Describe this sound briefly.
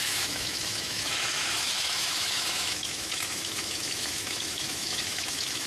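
Greenling fillets sizzling in melted butter in a pan.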